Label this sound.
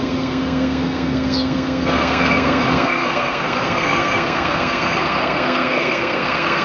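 fire truck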